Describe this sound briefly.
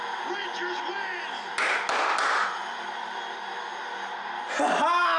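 A man's long, loud yell of celebration at an overtime goal, falling in pitch, over the TV broadcast's commentary and crowd noise.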